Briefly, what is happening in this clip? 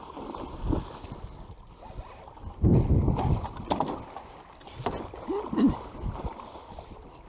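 Water splashing and churning as a hooked musky thrashes beside the boat while it is netted, with scattered knocks of the net and tackle against the boat and wind on the microphone.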